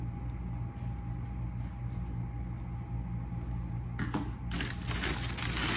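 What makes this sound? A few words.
bag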